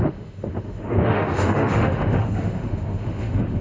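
Wind buffeting the microphone: a rough, low rumbling noise that drops briefly about half a second in, then comes back louder.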